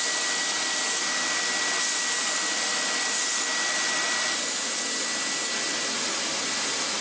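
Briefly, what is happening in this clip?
Belt grinder and its dust extraction running steadily.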